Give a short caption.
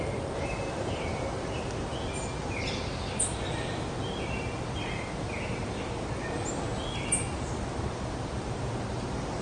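Wild birds calling.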